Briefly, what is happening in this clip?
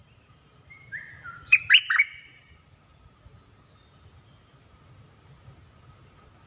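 Calls of a caged decoy bulbul (nok dok taeng).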